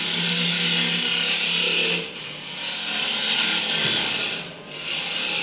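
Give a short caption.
Wood lathe spinning a walnut blank while a turning tool is pressed against the wood in repeated passes.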